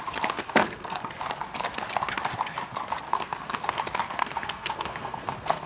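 Horses' hooves drumming on turf as horses canter and jump a post-and-rail fence, with one loud thud about half a second in.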